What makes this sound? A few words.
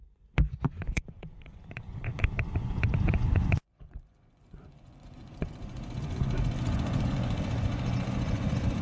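paramotor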